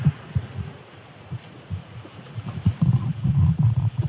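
Irregular low thumps and rumbling, heaviest near the end.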